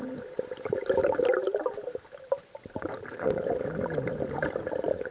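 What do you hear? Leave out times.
Muffled underwater water sounds, sloshing and gurgling, picked up by a cheap action camera while submerged, over a steady faint hum.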